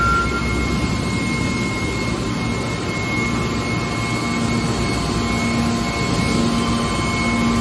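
Hydraulic metal baler's power unit (electric motor and hydraulic pump) running steadily: a continuous mechanical hum with faint steady whines, and a low hum that grows stronger about halfway through.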